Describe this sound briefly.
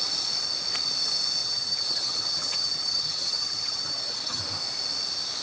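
Steady, shrill chorus of insects, several high-pitched tones held without a break.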